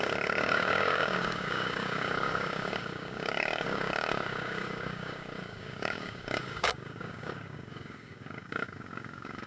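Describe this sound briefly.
Dirt bike engine running under the rider on a rough trail.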